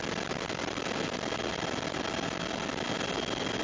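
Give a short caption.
Loud, steady cabin noise of a Bell 412 helicopter in flight: its twin turboshaft engines and rotors make a dense, even rush with a few faint, steady whines above it.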